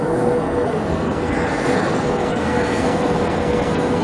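Passenger coaches of an arriving train rolling slowly along the platform track: a steady rumble of wheels on rail, with a thin steady whine above it.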